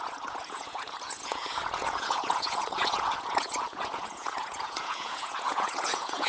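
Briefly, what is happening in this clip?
Mountain river rushing and splashing over boulders in shallow rapids: a steady, busy babble of water.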